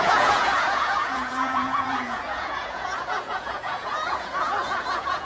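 High-pitched laughter that breaks in suddenly and runs on, wavering in pitch.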